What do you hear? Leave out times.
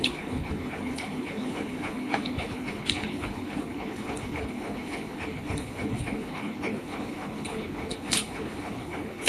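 A person eating rice and curry by hand from a steel plate.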